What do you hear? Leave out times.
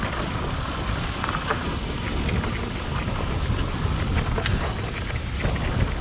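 Wind buffeting the microphone as a steady low rumble, with scattered light ticks and crunches over it.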